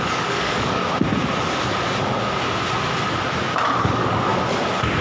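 Bowling ball rolling down a lane with a steady rumble, a thump about half a second in, and a clatter of pins about three and a half seconds in, over the constant din and steady hum of the bowling alley.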